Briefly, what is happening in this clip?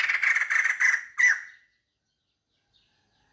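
Female white-crested laughingthrush giving loud laughing calls, calling for a mate, in three bouts. The first is a rapid run of sharp notes.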